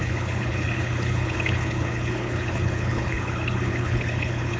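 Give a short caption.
Reef aquarium's water circulation: a steady low pump hum under a constant wash of moving water.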